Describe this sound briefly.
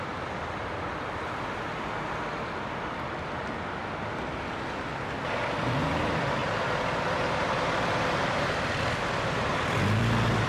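Steady highway traffic noise.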